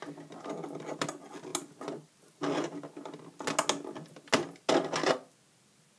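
A plastic loom board and rubber loom bands being handled: irregular rubbing and scraping with several sharp plastic clicks, the loudest about two-thirds of the way in, as bands are stretched over the pegs and the board is moved.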